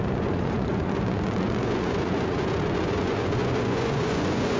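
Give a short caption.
Honda Gold Wing motorcycle pulling away hard from a stop among other idling motorcycles.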